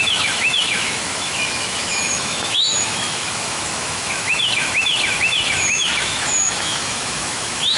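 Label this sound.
turkey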